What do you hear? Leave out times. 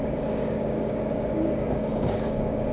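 Salt sprinkled by hand into a steel mixing bowl of wet mixture: a few brief soft hisses, over a steady faint hum.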